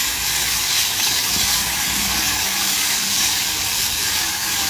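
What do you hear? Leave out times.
Several hand-held power grinders sanding the old resin coating off a wooden boat's hull: a steady, hissy grinding.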